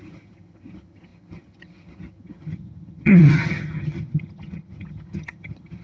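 Close chewing and crunching of a crunchy biscuit tartlet eaten whole, faint small crunches at first. About two and a half seconds in comes a loud, muffled vocal sound through a full mouth, falling in pitch, followed by more crunches.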